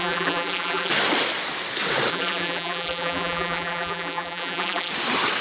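Small waves washing over the sand at the water's edge, an even hiss that ebbs and swells.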